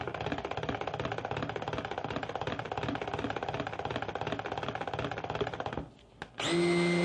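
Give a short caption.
Braun stick blender motor whirring in pulses while blending cold-process soap batter.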